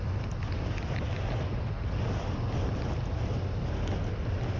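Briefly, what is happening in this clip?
Steady rush of wind buffeting a hood-mounted action camera on a car driving at highway speed, mixed with the hiss of tyres on rain-soaked pavement. It is a loud, even noise with a deep rumble underneath.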